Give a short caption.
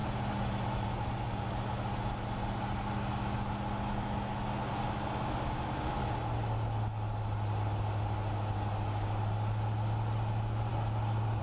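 A 2005 Ford Explorer's 4.6-litre V8 and drivetrain droning at a steady cruise, heard from beneath the chassis together with tyre and road noise.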